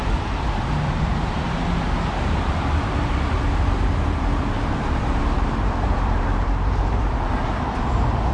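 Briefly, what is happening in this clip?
Road traffic on a city street: a steady rumble of passing vehicles.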